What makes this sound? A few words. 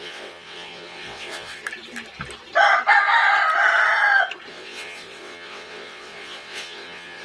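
rooster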